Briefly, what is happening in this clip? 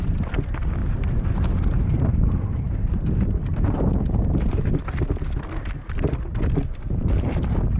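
Mountain bike clattering down a rocky trail: tyres crunching over stones and the bike rattling with a rapid, uneven stream of knocks. Wind rumble on the microphone sits underneath.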